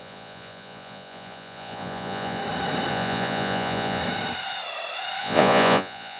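Propane tube burner running steadily with an open flame, getting louder about one and a half seconds in as more gas is let through. Near the end comes a short, louder burst of sound.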